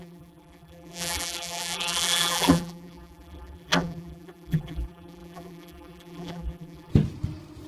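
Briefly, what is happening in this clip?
Power drill driving screws while a resin chiavari chair is assembled.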